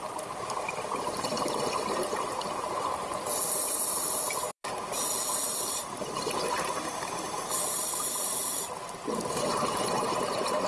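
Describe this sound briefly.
Scuba diver breathing underwater through a regulator: a hiss on each inhalation.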